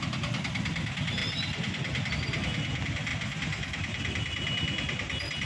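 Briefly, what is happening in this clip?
Street traffic in a jam, with motorbike, scooter and car engines running and people's voices in the background. Now and then short, steady, high-pitched beeps, like vehicle horns, sound over it.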